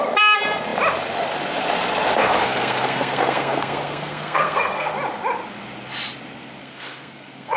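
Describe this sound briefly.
Honda Element driving off with its engine running.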